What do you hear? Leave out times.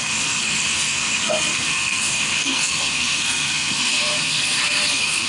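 A heavy log knocking and thudding against the steel carriage of a horizontal trolley sawmill as it is rolled on and shifted into place.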